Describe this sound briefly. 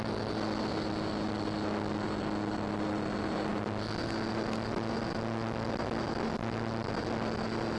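Electric motor and propeller of a Durafly Tundra RC plane recorded on board in flight: a steady buzzing hum with a thin high whine over wind noise.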